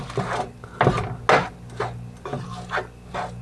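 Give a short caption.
A wooden spoon stirring and scraping ground beef and rice in a nonstick skillet: irregular scrapes and soft knocks, with a few sharp taps against the pan.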